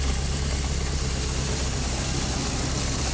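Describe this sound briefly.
Chrysler LH-318 V8 engine of a Hobart G600 engine-driven welder running steadily.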